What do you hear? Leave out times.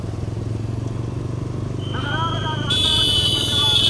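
Motorcycle engines running steadily alongside racing bullock carts, with men shouting over them.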